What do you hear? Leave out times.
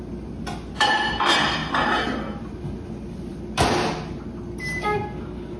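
Over-the-range microwave oven in use: its door clacks open and a dish is set inside, the door shuts with a loud clack.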